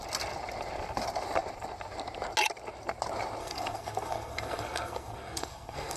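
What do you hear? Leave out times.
Footsteps crunching through dry grass and brush, with rustling and a few sharp snaps of twigs and branches.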